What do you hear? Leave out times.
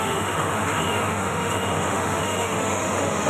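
Marksan K-BOS MS-1200 crawler combine harvester running steadily under load while harvesting wheat.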